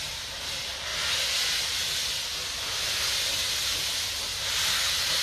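A steam locomotive releasing steam: a steady, loud hiss that briefly eases about a second in, then carries on.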